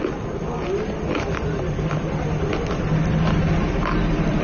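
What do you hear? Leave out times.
Close-up biting and crunching of a dry chunk of multani mitti (Fuller's earth clay) in the mouth.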